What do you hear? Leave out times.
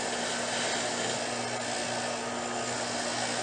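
Bench grinder running with a wire wheel brushing the leftover rust off a steel bolt that has been soaked in vinegar: a steady motor hum under a continuous scratchy hiss of the wire bristles on the metal.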